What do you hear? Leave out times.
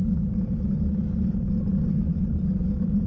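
Steady low rumble of wind and road vibration on a bicycle-mounted camera's microphone while riding, with a faint steady hum above it.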